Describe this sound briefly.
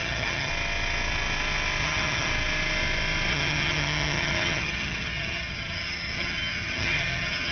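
Porsche Cayman race car engine under hard acceleration.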